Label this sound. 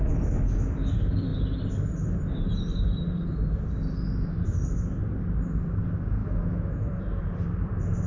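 airsoft rifle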